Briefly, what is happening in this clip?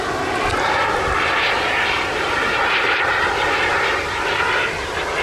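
A model airplane's motor running steadily as it flies overhead, its drone swelling and easing slightly as the plane moves about the sky.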